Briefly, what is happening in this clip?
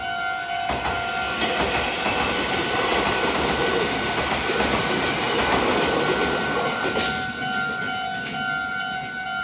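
Japanese level-crossing warning bell ringing steadily as a red Meitetsu Inuyama Line electric train passes over the crossing.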